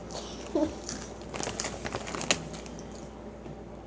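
Rap Snacks chip bag crinkling in short, scattered crackles as a hand reaches in to take a chip.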